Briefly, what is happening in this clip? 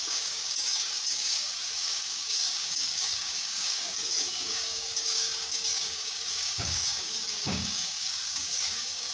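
Chopped onions sizzling steadily in hot oil in a kadai as they are stirred with a spatula, which knocks and scrapes against the pan a few times.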